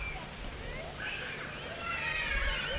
Lorenzstraße, Karlsruhe, Deutschland - Kinderstimmen im künstlichen Nebel
Fog Sculpture #10731
Karlsruhe, Germany, 9 May 2019, 09:42